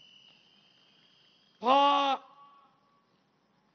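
Mostly a pause in amplified speech: a faint steady high tone, then about two seconds in a man says one drawn-out word into a microphone over a PA system, with a short echo trailing after it.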